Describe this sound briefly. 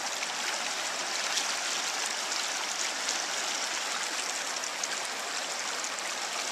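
River water rushing over rocks in shallow rapids.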